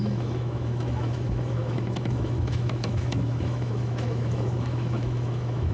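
Room noise in a bingo hall between number calls: a steady low hum with scattered faint clicks and knocks.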